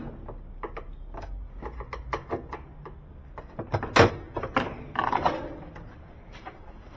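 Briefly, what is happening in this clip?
Screwdriver prying at the clips of a top-load washer's plastic tub ring: irregular clicks, scrapes and sharp knocks of metal on plastic and sheet metal, a few of them louder than the rest.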